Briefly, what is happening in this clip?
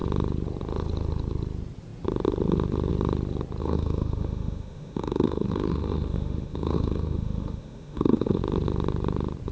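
Domestic cat purring steadily.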